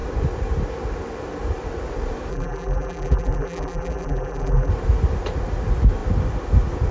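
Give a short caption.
Irregular low rumbling and soft bumps of microphone handling noise as her clothing shifts while she works the pencil.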